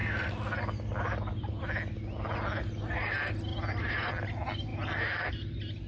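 Chorus of many frogs calling from a flooded marsh, their croaking calls overlapping about two a second.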